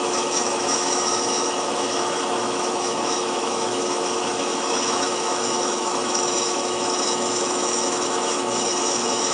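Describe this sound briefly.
Small metal lathe running with a steady hum while a hand-fed turning tool takes a pass along a bronze bar, a steady scraping hiss of the cut, turning the bar down from 3/8 to 11/32 inch.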